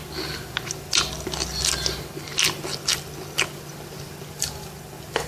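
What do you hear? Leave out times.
Close-miked chewing of crunchy cereal with granola clusters, mouth closed: irregular crisp crunches.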